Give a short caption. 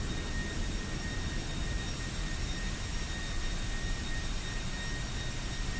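Basic oxygen steelmaking furnace at work, with flame and fume pouring from the converter mouth: a loud, steady, heavy roar with a constant high-pitched whine over it.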